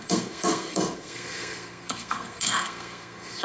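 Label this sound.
hammer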